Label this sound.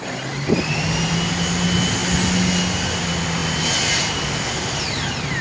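vehicle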